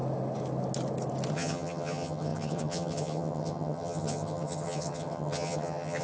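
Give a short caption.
Dogs snacking on Cheetos: scattered crunches and small clicks over a steady low hum.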